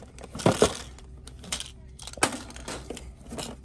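Plastic toy capsules and cardboard toy boxes being handled and knocked together in a shopping cart: several short crinkling, clattering bursts, the loudest a little under a second in.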